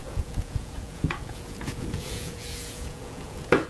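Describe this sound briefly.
Steel rolling pin rolling out a sheet of fondant on a silicone mat: soft taps and rubbing.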